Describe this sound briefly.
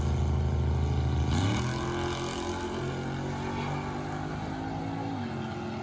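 Drag-racing engines of two cars run loudly and steadily at the starting line.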